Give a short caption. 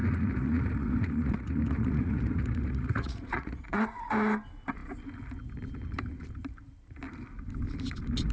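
Steady rush of wind on a bicycle-mounted camera, with the rumble of road-bike tyres on pavement.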